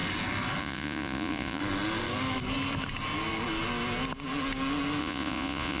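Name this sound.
motorcycle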